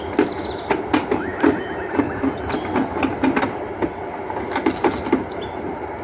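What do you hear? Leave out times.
Screwdriver turning screws out of a Kitchen Cook LJ-70001 juicer's plastic base, with irregular clicks and knocks as the plastic housing is handled and the screws come loose.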